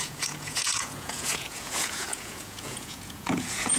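Small clicks and scrapes from a key unscrewing the stone mount of a Wintersteiger Discman ski edge sharpener as its parts are handled, with two louder knocks near the end.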